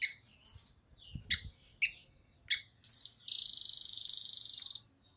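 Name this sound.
nuthatch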